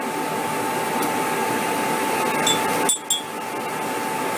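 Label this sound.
hammer on anvil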